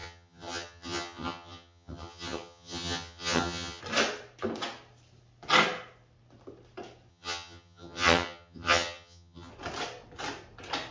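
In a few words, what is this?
trowel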